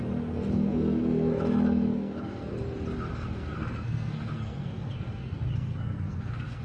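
Diesel-electric locomotive's engine running as the locomotive moves slowly during shunting. The engine note swells to its loudest about a half to two seconds in, then settles back to a steady run.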